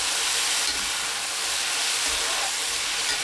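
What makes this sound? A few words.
frying food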